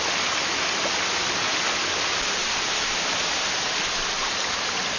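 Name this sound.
stream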